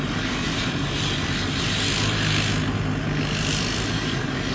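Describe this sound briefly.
ATV engine running steadily under load as it tows a car hood through snow, its drone shifting in pitch with the throttle.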